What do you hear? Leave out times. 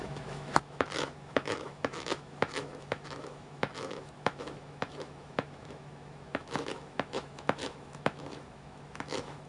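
An American Shorthair cat's claws scratching and catching on a mattress's fabric cover as it paws at it.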